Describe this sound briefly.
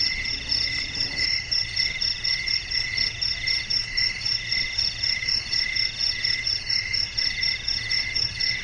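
A chorus of night insects, crickets among them, chirping steadily in several overlapping pitches with an even, pulsing rhythm.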